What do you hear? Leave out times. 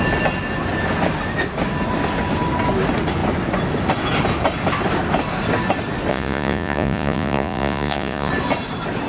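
Freight train of covered hopper cars and tank cars rolling past, a steady rumble of steel wheels on rail with clicking over the rail joints. Several short, high wheel squeals come through it.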